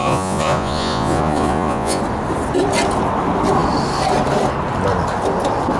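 Scattered light metallic clicks and taps from handling the steel blades and hub of a stationary crusher rotor, over a low steady background noise.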